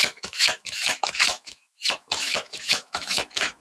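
A deck of tarot cards being shuffled by hand: quick repeated swishes and flicks of the cards, about four to five a second, with one short pause halfway through.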